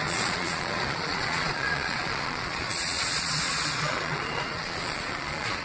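Subway train running along a far track through the station: a steady noise of wheels on rail, with a brief higher hiss about two and a half seconds in.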